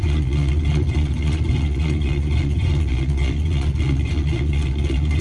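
Two Chevrolet pickup truck engines idling together in the cold just after being started, a loud, steady exhaust rumble with an uneven pulse.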